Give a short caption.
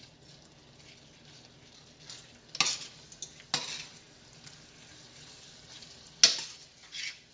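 A metal spoon stirring chunky curry chicken stew and vegetables in a stainless steel pan, over a steady faint sizzle. A few sharp clinks of the spoon against the pan come through.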